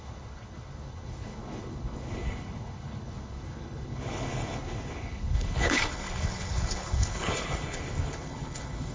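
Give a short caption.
A long-distance carp cast.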